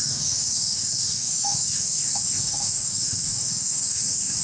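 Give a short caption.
Steady high-pitched chorus of insects in tropical vegetation.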